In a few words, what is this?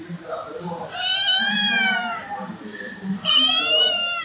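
cat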